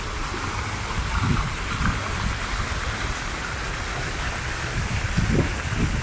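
Steady rushing hiss of running or splashing water, with an uneven low rumble underneath.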